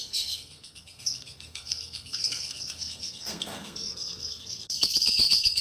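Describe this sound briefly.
Male lovebird in breeding condition chattering.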